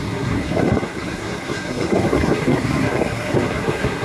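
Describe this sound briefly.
Road and traffic noise from a moving taxi: a steady low rumble with wind on the microphone and a few short knocks.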